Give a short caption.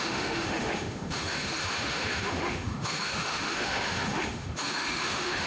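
Freight train of covered hopper cars rolling past close by, the wheels running loudly on the rails.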